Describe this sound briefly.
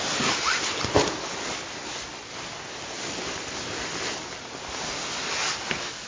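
Rustling and handling noise close to the microphone as it brushes against a cat's fur.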